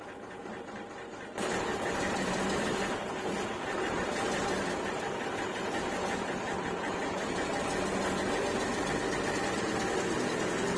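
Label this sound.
bus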